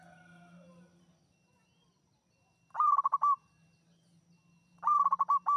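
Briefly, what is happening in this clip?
Zebra dove (perkutut) cooing.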